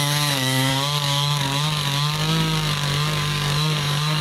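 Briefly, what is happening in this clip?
Stihl MS 362 two-stroke chainsaw with a 28-inch bar running at full throttle as it cuts through a log, its pitch wavering with the load.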